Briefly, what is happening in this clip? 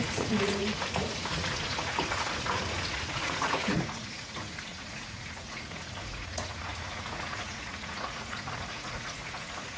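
Chicken pieces deep-frying in hot oil in a wok: a steady crackling sizzle, with a few sharp clicks along the way.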